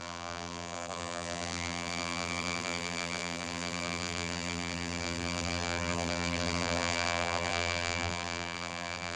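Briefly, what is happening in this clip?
Jet engines of an Airbus A319-111, CFM56 turbofans, whining steadily as the airliner taxis.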